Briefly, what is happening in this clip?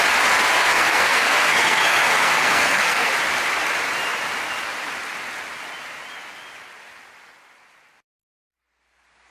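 Audience applause that swells briefly.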